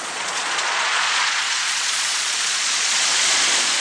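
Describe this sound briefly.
Small sea waves washing up onto a pebble beach and drawing back.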